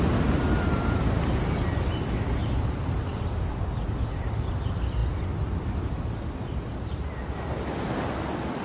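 Steady outdoor seaside ambience: an even wash of wind and distant surf with a low rumble, and a few faint short high chirps.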